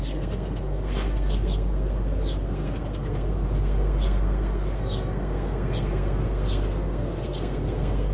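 Small birds chirping: many short, high, falling chirps scattered over a steady low hum.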